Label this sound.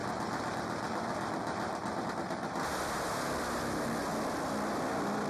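drag bike engine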